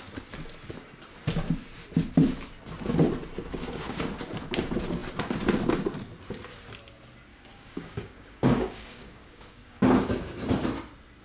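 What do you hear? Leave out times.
Cardboard shipping case being opened and shrink-wrapped hobby boxes lifted out and set down on a table: rustling and scraping of cardboard and plastic wrap with several dull knocks.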